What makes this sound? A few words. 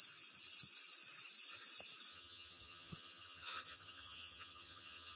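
crickets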